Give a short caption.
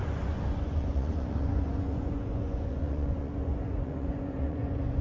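Street traffic.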